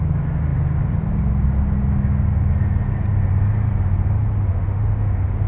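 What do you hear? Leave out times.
A low, steady rumbling hum, with sustained deep tones and no distinct events.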